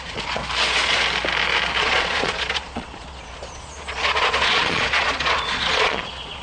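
Goat grain poured from a plastic scoop into a feeder, twice: each pour is a rattling hiss of many small pieces falling, the second louder.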